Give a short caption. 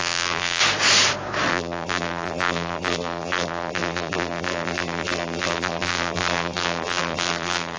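Hand sanding the edges of a woodworking vise's jaw facing with a sanding sponge.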